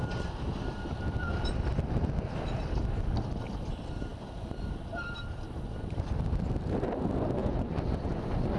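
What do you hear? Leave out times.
SGP E1 tram pulling away.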